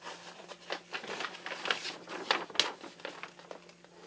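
Poster being unfolded and opened out by hand: irregular crinkling and rustling, loudest a little past the middle.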